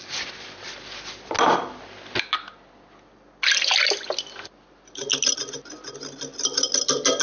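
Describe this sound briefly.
Kitchen prep sounds in several short takes.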